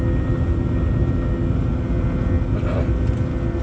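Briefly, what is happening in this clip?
Jet airliner engines and airflow heard inside the cabin during the climb after takeoff: a steady heavy low rumble with several steady engine tones above it.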